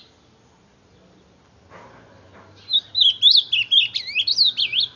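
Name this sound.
ultramarine grosbeak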